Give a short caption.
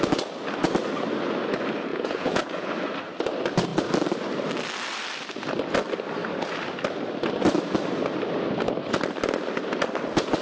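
Rubro 'Grande Finale' fireworks cake firing shot after shot in rapid succession: a dense, unbroken run of launches and bursts with crackling stars.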